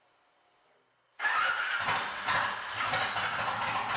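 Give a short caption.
Kawasaki Vulcan 1600 Mean Streak's V-twin with Vance & Hines pipes: a few small clicks.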